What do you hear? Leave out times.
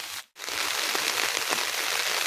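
Steady rain falling on the grass, a dense patter of drops.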